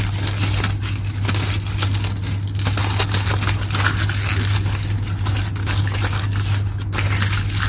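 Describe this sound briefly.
Aluminium foil crinkling and crackling as it is pressed and smoothed by hand into a round baking pan to line it.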